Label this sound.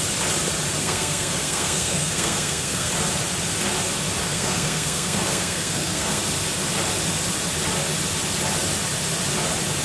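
steam locomotive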